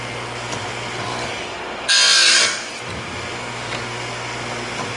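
Stihl USG chain sharpener's electric motor running with a steady hum. About two seconds in, the grinding wheel is brought down onto a chain tooth for one short, loud grind of about half a second.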